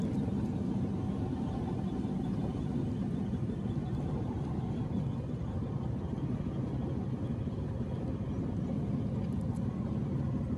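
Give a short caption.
Bamboo train (norry) under way, its small petrol engine running steadily under a continuous low rumble.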